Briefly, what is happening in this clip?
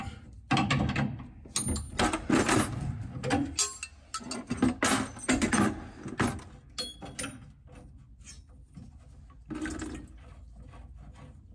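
Metal hand tools, water-pump pliers and an adjustable spanner, clicking, knocking and scraping on the brass pipe fittings under a boiler as a fitting is undone.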